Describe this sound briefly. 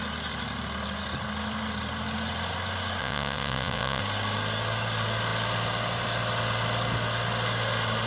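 Farm tractor's diesel engine running steadily under load as it pulls a tillage implement across a field.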